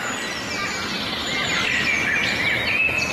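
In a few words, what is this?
songbird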